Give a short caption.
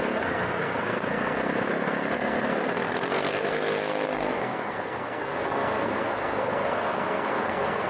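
Motorcycle engines running at low speed as a line of motorcycles rolls by.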